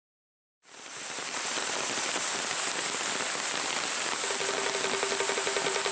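Heavy rain falling on a pond's surface, a dense steady hiss that fades in after about a second of silence. About halfway through, a steady low buzzing tone joins the rain.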